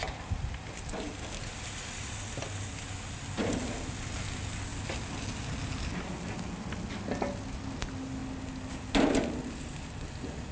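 Grilled chicken and asparagus sizzling faintly on a barbecue grill grate. Metal tongs knock and scrape a few times against the grate and an aluminium sheet pan as the food is lifted off, with one louder clank near the end.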